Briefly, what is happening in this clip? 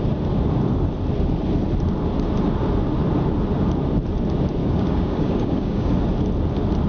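Steady road and wind noise inside a car cruising at expressway speed: a dense, even low rumble from the tyres and air.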